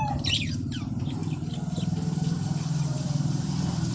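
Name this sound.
rooster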